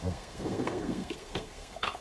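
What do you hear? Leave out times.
Liquid trickling through glass lab apparatus.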